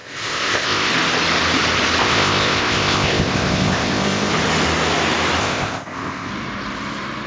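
Small stream rushing over rocks in a stone channel, a steady noisy rush that fades in and cuts off suddenly about six seconds in. Quieter road ambience follows.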